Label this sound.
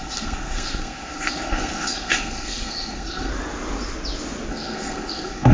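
knock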